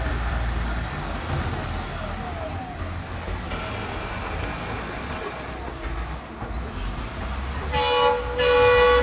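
EMD diesel locomotive climbing a gradient, its engine a steady low rumble under load. Near the end its horn sounds twice, a short blast and then a longer one.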